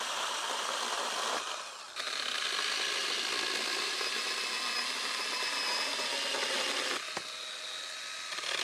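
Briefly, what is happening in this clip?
Battery-powered Husqvarna Aspire 18-volt mini chainsaw (handheld pruner with a 10 cm bar and chain) running and cutting through deadwood branches: a steady motor whine with the chain chewing wood. It runs in a series of cuts.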